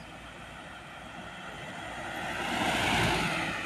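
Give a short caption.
A Mitsubishi Fuso Canter light diesel truck drives past close by on the road.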